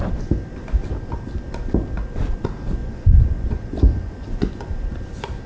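Soft, irregular thumps and knocks of hands pressing bread dough into a metal loaf pan, the pan bumping on a wooden tabletop, the loudest a little past halfway. A faint steady hum runs underneath.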